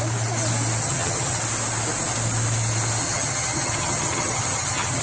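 Insects chirring in a steady high-pitched drone, with a steady low hum underneath.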